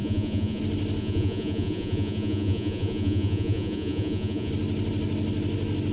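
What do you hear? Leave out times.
Small motorboat's engine running steadily under way at constant speed, a loud even drone that holds without changing.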